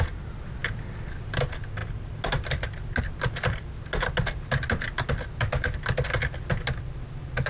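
Typing on a computer keyboard: a few scattered keystrokes, then a quick run of keystrokes from about two seconds in that trails off near the end.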